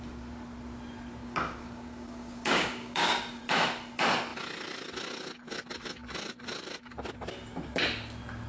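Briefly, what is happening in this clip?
Hammer blows pounding a part of a homemade engine, converted from a refrigerator compressor, back into place: about ten separate knocks at irregular intervals.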